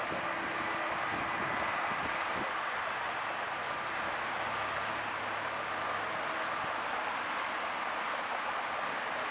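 Boeing 747-400F freighter's four turbofan engines running at taxi power: a steady rushing noise with faint high whining tones.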